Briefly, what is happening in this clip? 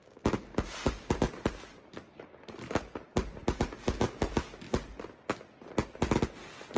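New Year fireworks going off in a dense, irregular barrage of sharp bangs from aerial shells and rockets, overlapping one another.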